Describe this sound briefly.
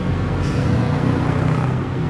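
Road traffic: motor vehicles passing close by over a steady traffic hum.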